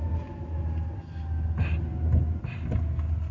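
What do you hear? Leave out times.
Low, uneven rumble of a motor vehicle.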